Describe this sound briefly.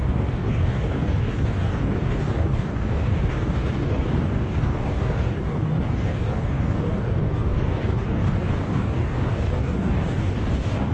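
Steady wind noise buffeting the microphone of a Kawasaki Ninja 400 motorcycle riding at road speed.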